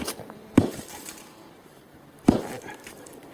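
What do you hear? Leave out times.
Irregular chopping strikes of a long-handled hand tool into a packed dirt path, cutting out tree roots, with scraping and rustling of soil and leaves between the blows.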